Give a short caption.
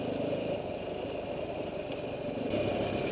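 KTM dirt bike engine running steadily at modest revs while riding, picked up by a helmet camera.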